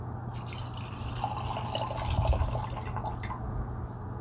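Liquid poured in a thin stream into small gongfu teaware for about three seconds, starting about half a second in, with a light knock partway through.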